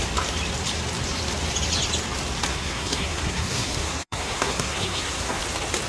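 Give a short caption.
Steady rain falling on tree leaves and a wet tiled floor, an even rushing hiss with a few short high sounds mixed in.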